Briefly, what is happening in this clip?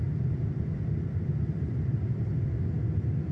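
Steady jet airliner cabin noise at a window seat over the wing, on approach for landing: an even low rumble of engines and rushing air, with a faint high steady tone.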